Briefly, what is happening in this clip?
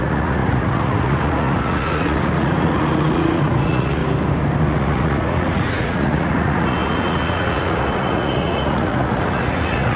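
Steady road traffic: cars, motorcycles and auto-rickshaws running past close by.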